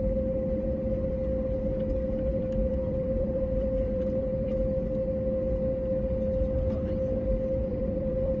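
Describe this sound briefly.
Cabin noise of an Airbus A321neo taxiing, its Pratt & Whitney PW1100G geared turbofans at idle: a steady low rumble with one constant mid-pitched tone held throughout.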